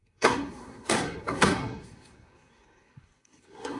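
Metal clanking as a springform cake pan is set onto a wire oven rack: three sharp clanks roughly half a second apart, each ringing briefly, then a small knock near the end.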